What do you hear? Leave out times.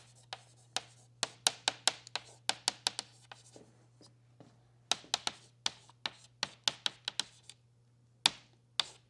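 Chalk writing on a chalkboard: quick runs of sharp taps and short scratches as letters are formed, with brief pauses between words. A steady low hum runs underneath.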